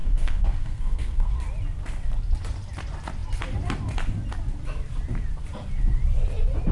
Puerto Gaitán, Meta, Colombia - Hogar Los Amigos ICBF-Resguardo Sikuani de Wacoyo
Audio grabado en el hogar Los Amigos de Instituto Colombiano de Bienestar Familiar el miércoles 30 de julio de 2014 en el marco del Proyecto Piloto de Investigación, Sonoridad Sikuani, del Plan Departamental de Música del Meta.